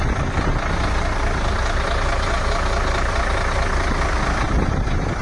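Mercedes-Benz Actros 2544's V6 diesel engine idling with a steady low rumble.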